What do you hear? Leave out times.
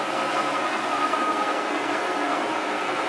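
28-inch American Pacemaker engine lathe running under power, a steady mechanical hum with a high, even whine from its geared headstock and motor.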